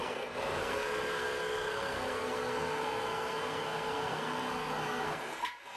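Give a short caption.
Corded electric jigsaw cutting through a thin wooden stake.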